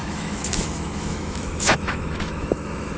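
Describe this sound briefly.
Combine harvester's diesel engine and threshing machinery running steadily while cutting chickpeas, a constant low drone with a steady hum.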